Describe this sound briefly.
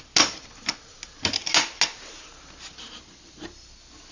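Sharp clicks and knocks of a rigid plastic tool case's metal latches being snapped open and the case handled.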